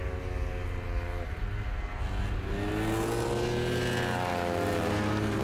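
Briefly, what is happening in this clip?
Several vintage racing snowmobiles' two-stroke engines revving as the sleds race around the ice track. One engine's pitch climbs.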